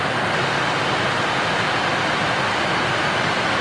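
Steady rushing noise of airflow and engines in the cockpit of a Boeing 737 MAX in flight.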